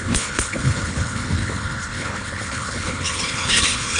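Gas hob burner being lit: the electric igniter clicks rapidly, three clicks in the first half-second, then the flame settles into a steady hiss. Near the end a spoon starts stirring the cream sauce in a steel pot.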